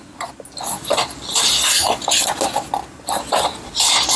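Pages of a hardcover K-pop album photobook being flipped and handled: an irregular run of faint papery rustles with a few sharp flicks.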